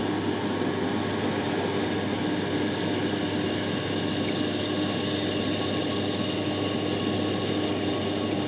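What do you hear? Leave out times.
AquaCannon aeration system running: a steady machine hum with a few held pitches, over a constant wash of water churning as the aerator boils the surface into foam.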